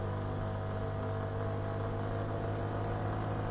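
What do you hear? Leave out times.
Italika Z150 motorcycle's single-cylinder four-stroke engine running at an even speed while riding, heard from the rider's own bike.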